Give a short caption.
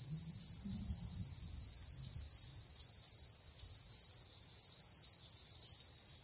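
Steady, high-pitched chorus of insects, unbroken throughout.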